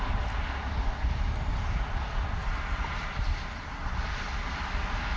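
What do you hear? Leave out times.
Wind buffeting the microphone, over a steady distant rumble of traffic or engine noise.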